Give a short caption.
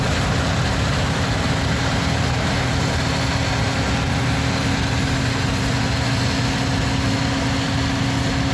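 Case IH 2388 combine running steadily under load while harvesting soybeans: a constant low engine drone mixed with the noise of the threshing and separating machinery. It grows slightly fainter as the combine pulls away.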